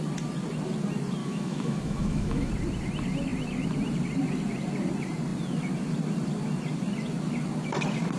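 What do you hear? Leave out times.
Steady outdoor background with birds chirping faintly.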